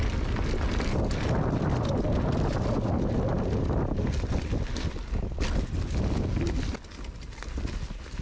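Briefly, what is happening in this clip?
Mountain bike ridden along a dirt forest trail covered in fallen leaves: wind buffeting the action camera's microphone, tyre noise on dirt and leaves, and the bike knocking and rattling over bumps.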